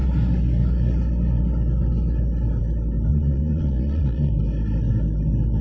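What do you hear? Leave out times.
Car engine and tyre noise heard from inside the cabin while driving.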